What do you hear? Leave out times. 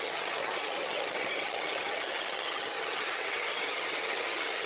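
Full-metal RC Tiger I tank running.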